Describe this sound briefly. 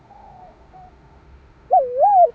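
Spotted dove cooing.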